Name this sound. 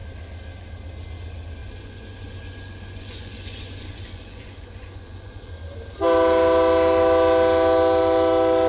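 train horn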